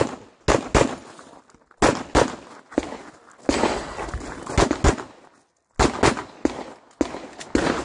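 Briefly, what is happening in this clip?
9mm Glock 34 pistol firing a stage of rapid shots in quick pairs and short strings, with short pauses between groups as the shooter moves between positions.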